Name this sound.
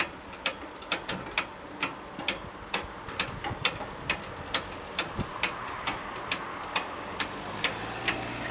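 level crossing bell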